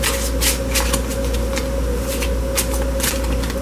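Tarot deck being shuffled by hand: faint, irregular card flicks and slides, over a low steady hum.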